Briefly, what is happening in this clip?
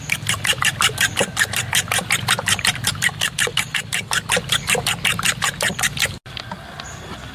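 Metal spoon beating duck eggs in a bowl.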